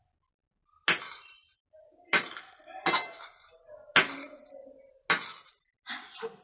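A metal serving spoon clinking against ceramic dishes and plates as food is served at the table: about five sharp clinks roughly a second apart, each with a brief ring.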